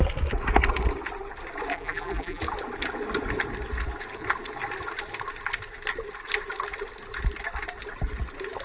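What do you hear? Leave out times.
Underwater recording: muffled water noise through a camera housing, with many sharp clicks and a faint steady hum.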